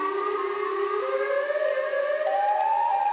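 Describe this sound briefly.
A loud, siren-like wailing tone over a hiss.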